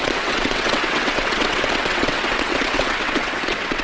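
Audience applauding, a dense steady patter of many hands, dying away near the end.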